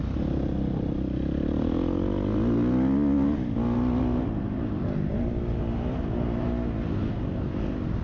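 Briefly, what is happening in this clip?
Motocross bike engine revving hard on the throttle, its pitch climbing and dropping again and again as the rider accelerates, shifts and backs off.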